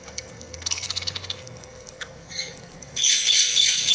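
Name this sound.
budgie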